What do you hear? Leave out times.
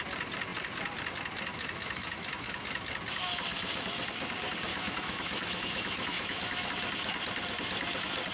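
Steam traction engine driving a sawmill by a long flat belt: a fast, even beat of exhaust and machinery knocks.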